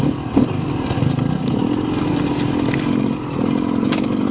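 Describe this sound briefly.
KTM enduro dirt bike engine heard from on the bike, its note rising and falling with the throttle on a rough trail. Scattered knocks and clatter come through as the bike rides over rocks and roots.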